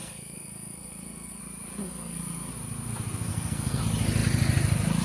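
A motor scooter's small engine approaching and passing close by, growing steadily louder through the second half.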